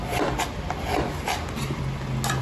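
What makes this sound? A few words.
knocking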